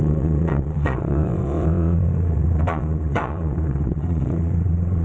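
A small 100cc motorcycle engine running at low speed as the bike rides up a ferry's steel loading ramp onto the deck. There are two pairs of sharp clanks, about half a second in and again about two and a half seconds in, as the wheels go over the steel ramp plates.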